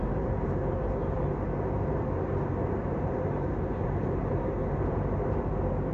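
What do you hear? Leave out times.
Steady cabin noise of an Airbus A320-family jet airliner in flight, heard from a window seat: a constant rush of engine and airflow with a steady droning tone over a low rumble.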